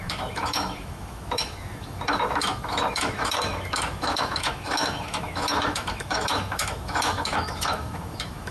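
Metal clicking from a wrench turning the threaded adjuster sleeve on a steering drag link, in irregular quick strokes about two a second.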